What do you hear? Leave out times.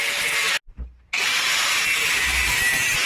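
Makita angle grinder running with its disc pressed against steel, a steady high grinding hiss.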